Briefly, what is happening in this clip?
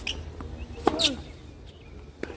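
Tennis rally on a hard court.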